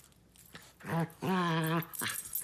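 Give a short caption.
Miniature dachshund play-growling while wrestling with another dog.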